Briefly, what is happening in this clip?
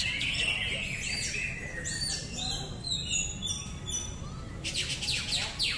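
Many caged green leafbirds (cucak hijau) singing at once in competition.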